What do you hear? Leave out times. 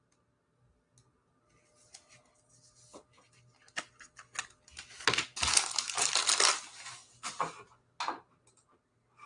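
Trading cards and their plastic sleeves being handled, with short rustles and clicks.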